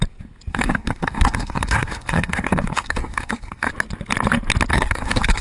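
Rough rattling and rubbing handling noise from a fisheye action camera being jostled and swung around, starting abruptly about half a second in and running on as a dense, irregular clatter.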